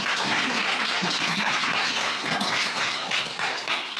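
Audience applauding, a dense patter of clapping that gradually thins out toward the end.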